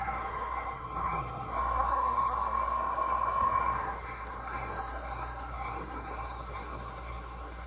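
Model diesel locomotive's sound-system horn sounding: a blast with a short break about a second in, then a long blast that stops about four seconds in. After it, the model train keeps rolling past with a steadier running noise.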